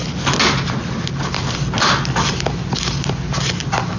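Hands working a small handmade doll close to the microphone: scattered soft rustles and clicks, the loudest about two seconds in, over a steady low hum.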